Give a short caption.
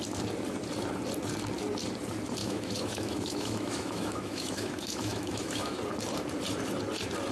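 Orange halves being twisted and pressed on a plastic manual citrus reamer: continuous wet squishing and scraping of the fruit against the ridged cone, with many small irregular clicks.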